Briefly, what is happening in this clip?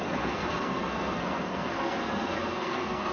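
Foundry machinery running: the steady, loud rumble of a flaskless molding machine and its mold conveying line.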